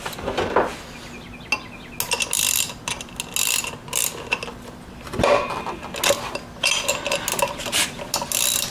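Socket ratchet clicking in short runs, starting about two seconds in, as it turns a double-nutted stud in a motorcycle's aluminium wheel hub.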